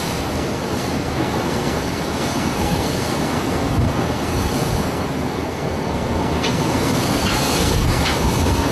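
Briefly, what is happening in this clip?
Steady mechanical rumble of a vehicle ferry's engine running at the bank.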